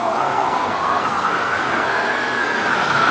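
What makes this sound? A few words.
siren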